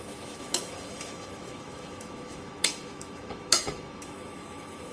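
Spoon stirring chopped brinjal and tomato in an aluminium pot, knocking against the pot three times, over a steady faint sizzle of the vegetables cooking.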